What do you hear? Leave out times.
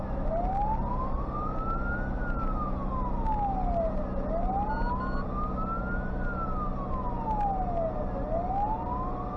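Cab of a Tatra 148 fire engine under way, its air-cooled V8 diesel running steadily.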